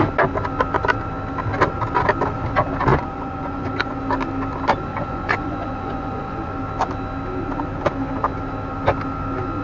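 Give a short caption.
Irregular clicks and knocks of hands handling small plastic cooling fans and the sheet-metal cover of a power-supply unit.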